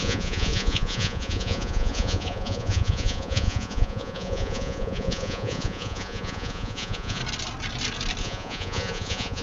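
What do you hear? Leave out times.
Rain pattering rapidly and steadily on the car's roof and windshield while driving, over the low rumble of road noise.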